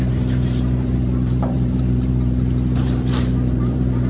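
An engine running steadily at an even speed, with a few short clinks.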